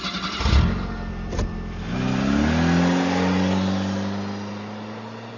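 A vehicle engine revs up, rising in pitch, then holds a steady note that slowly fades out; two sharp knocks come before it, the first the loudest.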